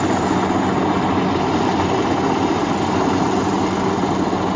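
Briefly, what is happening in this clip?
FMWorld WD102Pro rice combine harvester running steadily as it cuts through standing rice, a constant engine drone with the machinery churning.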